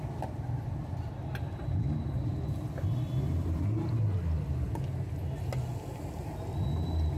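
Gas burners of a street-food stove roaring steadily under the pots as a low, fluttering rumble. Metal ladles clink against steel cooking pots a few times.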